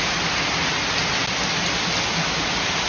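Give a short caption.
Steady rain falling on trees: an even, unbroken hiss.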